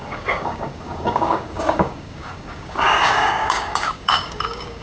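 A table knife scraping and stirring tartare sauce in a bowl, with light clatter of kitchenware, then a few sharp clinks of the blade against the bowl a little past the middle.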